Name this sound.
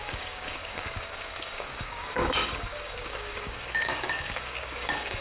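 spoon stirring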